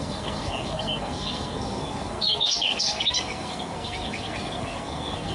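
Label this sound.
songbird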